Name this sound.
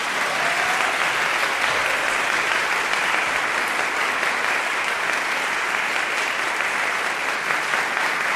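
applause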